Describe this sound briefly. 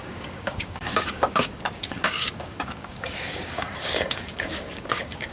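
Metal spoons clinking and scraping against stainless steel plates during a meal, in a string of irregular sharp clicks.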